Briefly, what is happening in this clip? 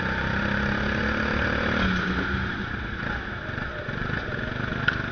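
Go-kart engine running flat out around a track, its note rising and falling with the revs.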